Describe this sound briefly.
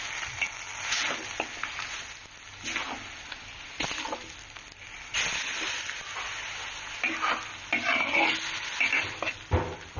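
A spatula stirring and scraping pork and spice paste around a hot wok, in short scrapes with light sizzling.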